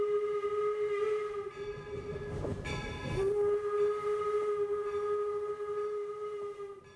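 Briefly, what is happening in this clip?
Steam whistle of a 4-4-0 steam locomotive blowing two long, steady blasts, with a brief clatter between them.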